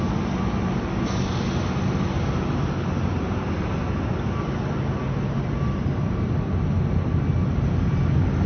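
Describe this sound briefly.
Steady low rumble with a faint continuous hum, the background of a large cruise ship manoeuvring to dock, heard from a high balcony.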